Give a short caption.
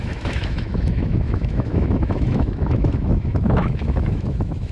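Wind buffeting a chest-mounted GoPro's microphone as a Commencal Meta HT hardtail mountain bike descends a dirt downhill trail at speed, with the tyres rolling over dirt and a few sharp clatters from the bike over bumps.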